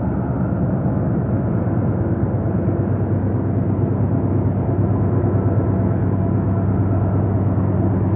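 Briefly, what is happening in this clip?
Distant BNSF diesel locomotives hauling a heavy intermodal train upgrade, a steady low engine drone.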